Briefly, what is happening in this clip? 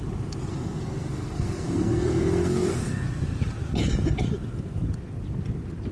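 Outdoor road-traffic noise: a steady low rumble of passing vehicles.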